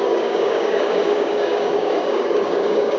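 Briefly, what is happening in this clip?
G scale model diesel train running along its track, wheels rolling on the rails, under a steady engine drone. The drone is simulated diesel sound from an old MRC sound unit, sent by FM transmitter to a pocket radio riding in a boxcar.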